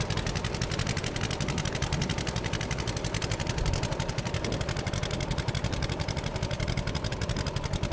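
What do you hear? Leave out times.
Engine of a wooden river motorboat running steadily while the boat is under way.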